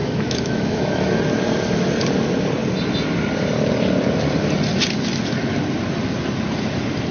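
Steady rumble of road traffic, with a few light clicks of bamboo sticks being laid and handled.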